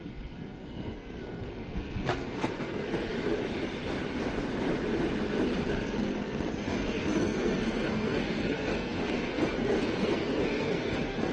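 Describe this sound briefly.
Two coupled EN57 electric multiple units running past along the platform, wheels clattering over the rail joints.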